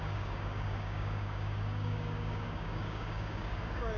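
Semi-truck diesel engine idling with a steady low hum, under an even rushing noise.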